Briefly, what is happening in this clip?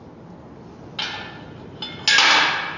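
Metal clanks and clinks from hand work in a van's engine bay.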